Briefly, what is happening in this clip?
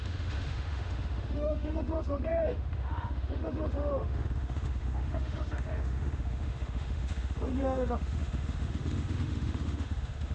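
Dirt bike engine running at low speed on a gravel track, heard from a helmet camera as a steady low rumble.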